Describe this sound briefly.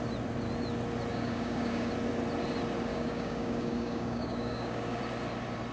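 Motorboat engine running steadily at planing speed, with the rush of hull and spray through the water.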